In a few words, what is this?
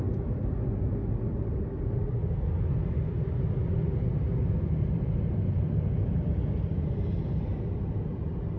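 car wash dryer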